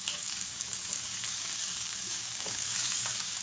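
Diced onion, carrot and red pepper with garlic cloves sizzling in olive oil in a frying pan: a steady frying hiss with a few faint pops.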